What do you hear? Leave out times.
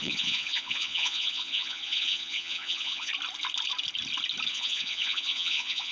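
Vortex water fountain running.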